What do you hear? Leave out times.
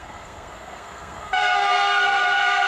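Siemens electric locomotive approaching and passing at speed.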